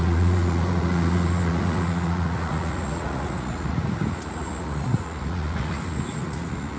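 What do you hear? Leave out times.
A steady low engine hum, as of a motor vehicle running nearby, over faint outdoor background noise.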